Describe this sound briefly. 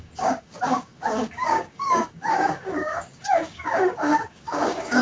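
A litter of American bully puppies whimpering and yipping in a rapid run of short, high whines that bend in pitch.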